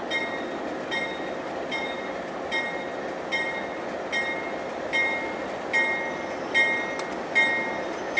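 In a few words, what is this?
locomotive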